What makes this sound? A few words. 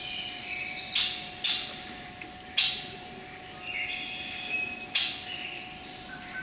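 songbird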